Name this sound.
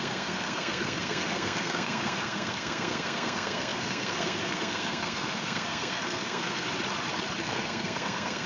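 water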